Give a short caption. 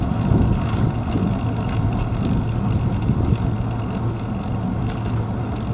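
Steady low wind and road noise on a handlebar-mounted GoPro as a bicycle rolls along a paved path, with a few faint clicks.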